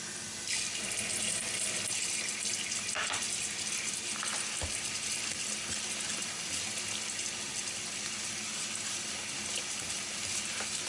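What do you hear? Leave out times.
Pancake batter being stirred in a plastic bowl, a wet mixing sound.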